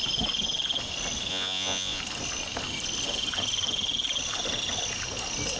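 Wild boars and striped piglets feeding and rooting in leaf litter, making scattered soft clicks and rustles, over a steady high pulsing trill of night insects that swells twice.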